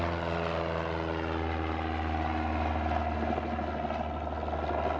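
Cessna 172P Skyhawk's four-cylinder Lycoming piston engine and propeller at full take-off power, a steady drone as the plane climbs away after lift-off.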